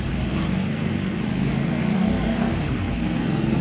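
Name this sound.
vehicle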